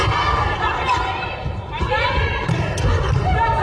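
Sharp knocks of a volleyball being struck during a rally, two of them near the end, over the voices and noise of an arena crowd.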